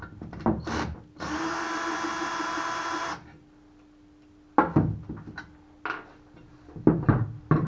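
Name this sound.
cordless drill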